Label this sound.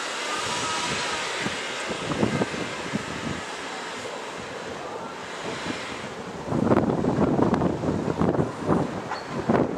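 wind noise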